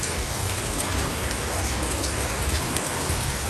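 Steady rain falling on wet paving and grass, with scattered ticks of single drops.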